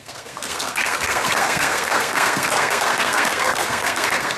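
Audience applauding: many hands clapping, building up over the first second, then steady and starting to thin out near the end.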